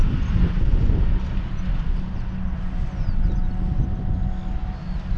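Claas Jaguar 950 forage harvester chopping grass and blowing it into a silage wagon, its engine running steadily under load together with the Fendt tractor pulling the wagon alongside. A steady, loud low drone that eases a little in the second half.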